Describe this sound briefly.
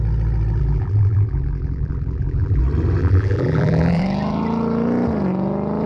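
Dodge Charger Scat Pack's 6.4-litre 392 HEMI V8 through a resonator-delete catback exhaust, heard from outside the car.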